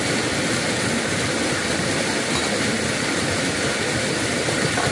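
Steady, even rushing noise, with a faint click at the very start.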